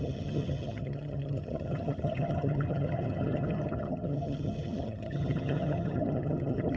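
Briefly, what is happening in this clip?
Underwater sound of a scuba diver breathing.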